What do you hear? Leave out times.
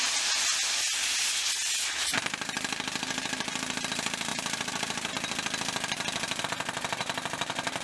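Pneumatic down-the-hole hammer of a URB-2A2 truck-mounted drilling rig drilling into the ground, with compressed air hissing out of the hole.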